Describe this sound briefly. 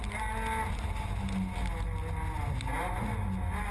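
Onboard sound of a rallycross car's engine.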